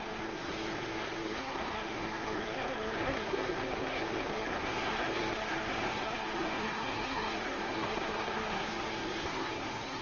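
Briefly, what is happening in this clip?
Intermodal freight train of pocket wagons carrying truck trailers rolling past at close range: a steady rumble and clatter of wheels on the rails.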